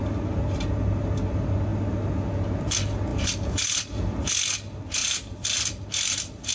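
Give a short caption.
Ratchet spanner tightening the bolts of an air-conditioner condenser wall bracket.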